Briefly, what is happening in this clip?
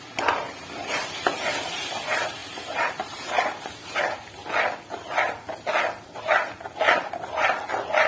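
Radish slices and greens sizzling in a hot metal kadai while a spatula scrapes and turns them.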